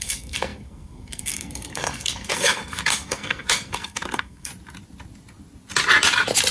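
A plastic CD jewel case being pressed shut and handled: scattered small clicks and plastic taps, with a denser burst of handling clatter about six seconds in.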